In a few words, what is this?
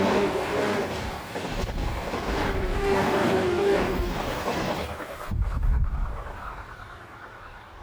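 train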